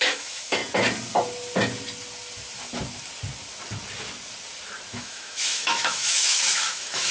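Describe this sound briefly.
Stew in a stainless steel cauldron over charcoal, with scattered clicks and knocks.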